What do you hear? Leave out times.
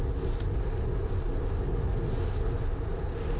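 Steady low wind rumble on a handlebar-mounted action camera's microphone, mixed with a road bike's tyres rolling on tarmac, with a few small clicks and rattles from the bike.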